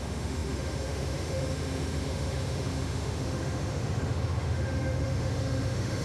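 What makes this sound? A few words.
diesel locomotive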